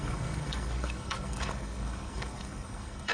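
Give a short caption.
Kitchen handling at a cooking pot: scattered light clicks and taps over a low steady hum.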